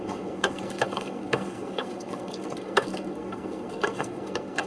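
A spoon stirring beef chunks, mushrooms and onions in beef broth inside an electric pressure cooker's metal inner pot: liquid sloshing, with irregular clicks of the spoon against the pot.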